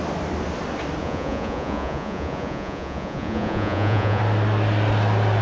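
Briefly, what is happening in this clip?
Turboprop aircraft engines running on an airport apron.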